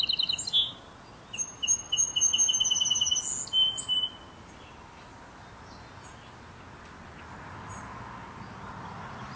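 A songbird sings two short songs made of fast trills, the first right at the start and the second a second or so later, ending about three and a half seconds in. After that only faint outdoor background noise remains, swelling slightly near the end.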